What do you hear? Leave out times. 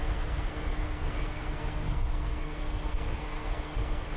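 Machinery running with a steady, even hum over an uneven low rumble.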